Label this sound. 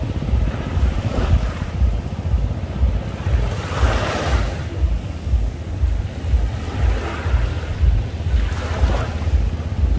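sea waves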